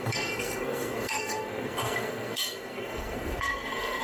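A few sharp metallic clinks, roughly a second apart, each with a short ring: a utensil knocking against the pressure cooker pot and dishes.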